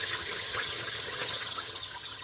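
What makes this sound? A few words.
pouring water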